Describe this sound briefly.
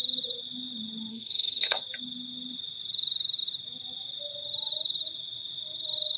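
Night chorus of crickets and other insects, a steady high-pitched trill with a slow regular pulse, plus a couple of faint sharp clicks.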